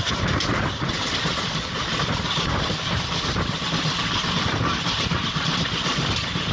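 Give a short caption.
Indian express passenger train running, heard from on board: a steady rumble of wheels on rails with irregular knocks and clatter as the coach goes over the track.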